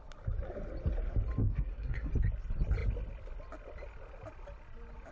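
Muffled underwater water noise picked up by a GoPro in its housing: a low rumble with irregular dull thumps. The thumps are strongest from about half a second to three seconds in, then ease off.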